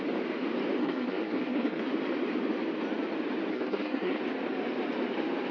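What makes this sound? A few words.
freight train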